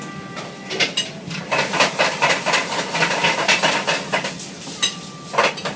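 Dishes and cutlery clattering: a run of quick clinks and knocks through the middle, with a faint steady high tone at the start and again near the end.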